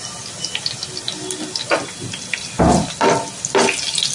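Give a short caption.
A spatula stirring garlic, dried red chillies and mustard and cumin seeds in hot oil, knocking against the pan in a few sharp clinks.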